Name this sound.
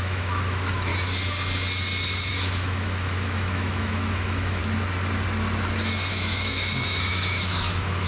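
electric screwdriver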